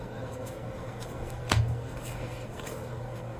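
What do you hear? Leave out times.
A stack of glossy basketball trading cards being handled and slid through by hand: soft scattered card clicks.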